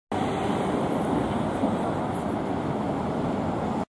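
Steady road traffic noise. The sound drops out completely for a moment at the start and again just before the end.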